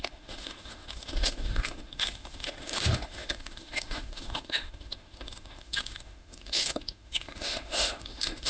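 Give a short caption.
Close-up chewing of crispy fried carp and rice, with a steady run of short, sharp crunches and mouth clicks.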